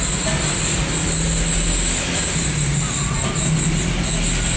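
Steady high-pitched insect chirring, typical of crickets, with a low rumble underneath.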